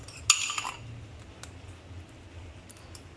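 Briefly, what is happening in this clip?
About five sharp, ringing clinks of a metal spoon striking dishes while tomato sauce is spread over pizza dough, over a faint steady low hum.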